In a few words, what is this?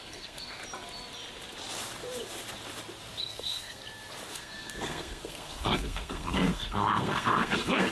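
dog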